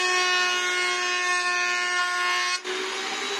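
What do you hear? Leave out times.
WEN 6552T 13-inch three-blade benchtop thickness planer running and planing a rough-sawn poplar board in two passes: a loud, high whine, a real screamer, with a short change in the sound between the passes.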